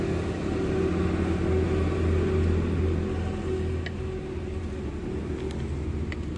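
Steady low engine and road drone of a moving vehicle. It swells a little a second or so in, eases back, and a few faint clicks come near the end.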